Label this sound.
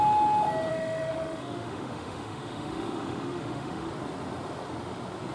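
level crossing alarm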